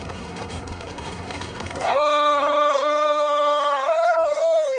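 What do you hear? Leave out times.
Vehicle running downhill with a steady cabin rumble.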